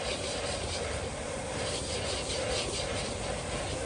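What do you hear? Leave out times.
Food sizzling in a hot pan while a metal spatula stirs and scrapes it in repeated strokes.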